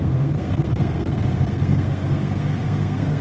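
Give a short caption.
Classic Lada four-cylinder engine converted from petrol to turbodiesel, pulling under heavy throttle as the car accelerates, its note fairly steady.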